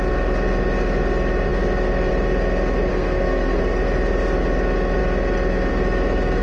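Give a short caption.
John Deere 2038R compact tractor's three-cylinder diesel engine running at a steady speed while pulling a chain-harrow drag across pasture.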